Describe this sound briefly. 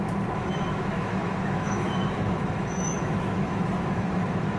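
Interior running noise of a JR West 221 series electric train gathering speed after departure, a steady low rumble and hum that grows slightly louder, with a thin steady tone above it.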